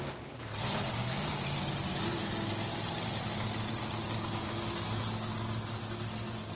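Monster truck engine running loud and steady as the truck rolls at low speed, picking up about half a second in.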